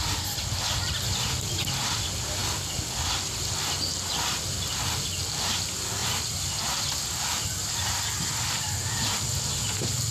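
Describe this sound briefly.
Sand being sifted through a wire-mesh screen in a wooden frame, rocked back and forth by hand.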